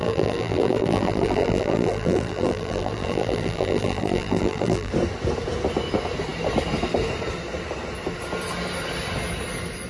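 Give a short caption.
Amtrak Northeast Regional passenger train's Amfleet coaches rolling past close by.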